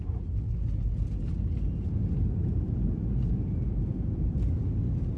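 Steady low rumble heard from inside an airliner's cabin during the landing roll after touchdown: engine and runway noise as the aircraft slows with its ground spoilers raised.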